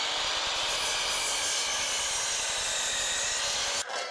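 DeWalt DWS779 12-inch sliding compound miter saw running at full speed, its 60-tooth blade cutting through a 4x4. The saw's sound holds steady, then stops suddenly near the end.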